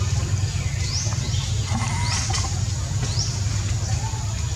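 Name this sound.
bird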